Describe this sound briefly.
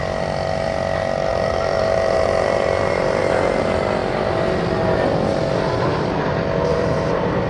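Air compressor running steadily while a gravity-feed paint spray gun hisses, the hiss stopping briefly several times as the trigger is let go.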